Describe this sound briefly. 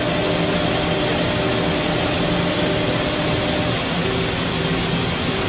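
Mazak Integrex e-420H-ST multi-tasking CNC machine running a milling cut on a turned workpiece: a steady whirring hiss with a faint hum, even throughout.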